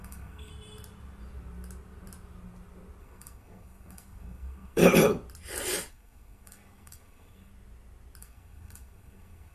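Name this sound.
clicks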